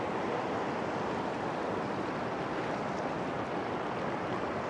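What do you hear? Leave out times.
Rapids of the Tongariro River rushing over stones in shallow water close to the microphone, a steady, unbroken whitewater noise.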